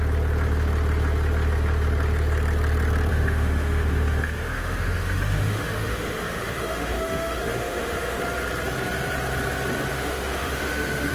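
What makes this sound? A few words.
diesel engine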